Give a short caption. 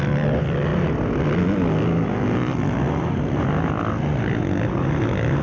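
Motocross bike engines racing around a dirt track, revving up and down as riders work through the course.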